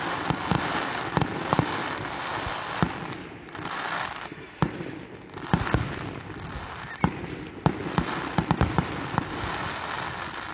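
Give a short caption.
Aerial fireworks display: frequent bangs from bursting shells over a continuous crackling fizz.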